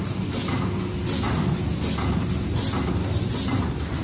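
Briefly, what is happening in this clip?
Automatic gyoza-making machine running.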